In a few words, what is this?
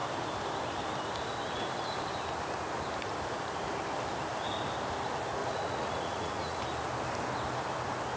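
outdoor ambience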